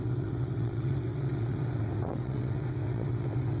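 Engine of a 1940 Ford Deluxe four-door sedan running at a low, steady idle as the car rolls slowly past, a deep even drone.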